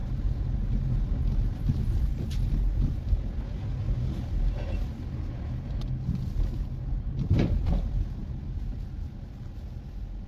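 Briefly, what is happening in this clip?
A car driving through city streets, heard from inside the cabin: a steady low engine and road rumble.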